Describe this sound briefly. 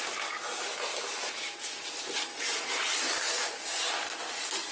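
Rubbing and rustling of hands handling things.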